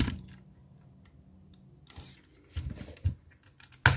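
Plastic Lego bricks being handled as the engine cover of a Lego model car is fitted back on: a louder knock just after the start, then a few light clicks.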